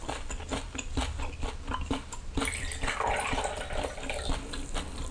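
Mouth sounds of chewing food, then soju pouring from a glass bottle into a shot glass, a trickling hiss from about two to three and a half seconds in.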